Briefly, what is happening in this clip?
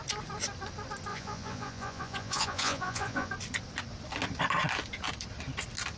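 A hen clucking in a steady repeating run, with sharp clicks and crunches of someone eating fried food close to the microphone.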